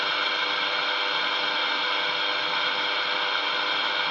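Steady static with a constant buzzy whine and hum from the speaker of an AM CB radio: the channel is open but no one is talking.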